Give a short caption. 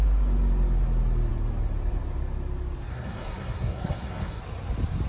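2018 Opel Corsa GSi's turbocharged 1.4-litre 16-valve four-cylinder engine, heard through its exhaust, idling and revved in a series of short blips.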